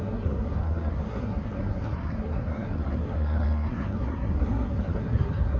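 Steady low mechanical rumble with a constant hum underneath, unchanging throughout.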